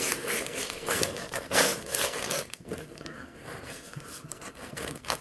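Comic books in plastic sleeves being handled, the plastic crinkling and rustling, busiest in the first three seconds and quieter after.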